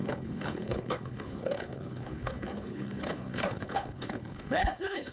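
Two Beyblade Burst spinning tops whirring in a plastic Beystadium, with sharp clacks as they hit each other about four times and a louder knock near the end.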